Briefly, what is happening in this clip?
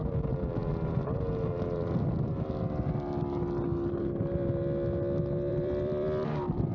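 Sport motorcycle engine heard onboard at track speed, under a heavy rush of wind. The engine note falls as the bike brakes hard from high speed, jumps at downshifts, and rises again as the bike accelerates out of the corners, several times over.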